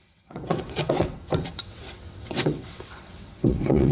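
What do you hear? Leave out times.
Plunge router cutting a deep hinge mortise in a wooden door jamb through a template.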